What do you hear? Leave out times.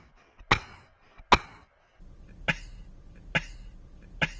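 A man's short, breathy laugh.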